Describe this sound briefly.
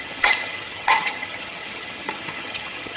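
Hatchet blows splitting a firewood log set on a rock.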